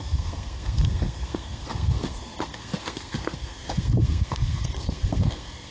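Hoofbeats of a ridden horse on sandy dirt, an irregular run of dull thuds and clicks coming closer, with one louder thud about three and a half seconds in.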